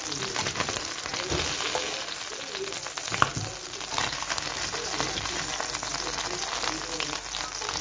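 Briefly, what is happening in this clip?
Chicken drumsticks frying in hot fat in a steel frying pan, a steady sizzle, with scattered clicks and scrapes of metal tongs against the pan as the pieces are turned and lifted out.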